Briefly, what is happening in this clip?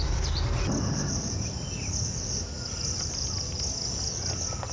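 Steady, high-pitched chorus of crickets and other insects.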